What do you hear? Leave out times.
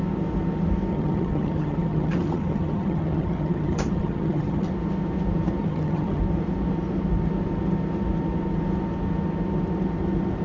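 Steady cabin noise inside an Airbus airliner as it taxis, with its jet engines running: a low hum with a faint steady high tone over it. A few light clicks.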